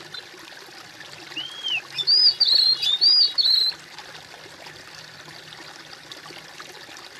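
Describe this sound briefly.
Water trickling steadily.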